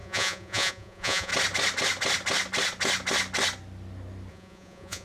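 Airsoft HK416 electric rifle (AEG) firing on semi-auto, about fourteen shots in quick succession. The shots quicken from about two a second to about four a second and stop abruptly a little past three seconds in, followed later by a single faint click.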